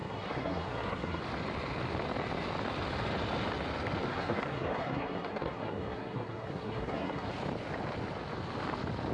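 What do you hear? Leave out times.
Wind rushing over the microphone of a moving vehicle, a steady noise with the vehicle's running underneath.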